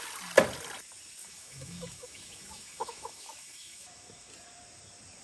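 A sharp knock about half a second in, then hens clucking softly a few times in short calls.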